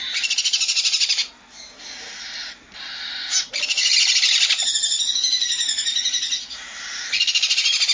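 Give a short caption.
Baby sun conures and cockatiels food-begging while being hand-fed formula.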